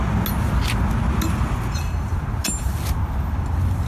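Steel pickaxe striking and prying at saw-cut asphalt, several sharp clinking hits in the first three seconds over a steady low rumble, as the cut strip is broken loose for removal.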